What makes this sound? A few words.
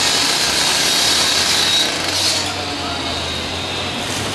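engine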